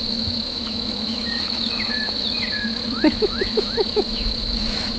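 Steady high-pitched drone of insects in a pasture at dusk. A few faint short whistled chirps come through in the middle, with a quick run of rising chirps a little past three seconds.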